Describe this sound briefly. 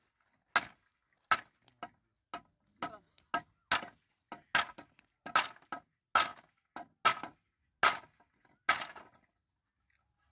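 A wooden pallet being struck again and again with a hand tool to knock it apart.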